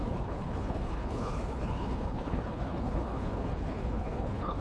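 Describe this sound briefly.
Evening city street ambience.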